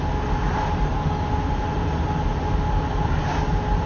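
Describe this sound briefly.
Inside a moving truck's cab: steady low engine and road drone at highway speed.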